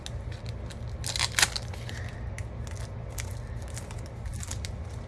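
Foil Pokémon booster pack wrapper crinkling and being torn open by hand: scattered crackles, with a louder cluster a little under one and a half seconds in.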